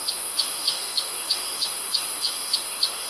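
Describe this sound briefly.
Bush ambience.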